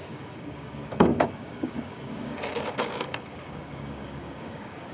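Tools and small parts being handled on a concrete ledge: two sharp knocks about a second in, then a short run of clicks around three seconds, over a steady low hum.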